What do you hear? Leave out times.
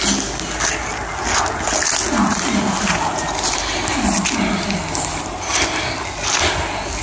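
Scattered sharp clicks and knocks from footsteps and from handling of the phone while walking over dry ground.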